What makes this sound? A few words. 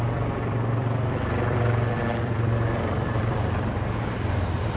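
traffic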